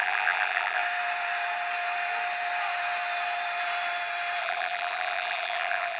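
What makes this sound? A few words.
commentator shout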